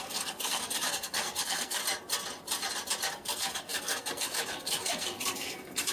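Footsteps swishing through tall grass, an uneven crackly rustling.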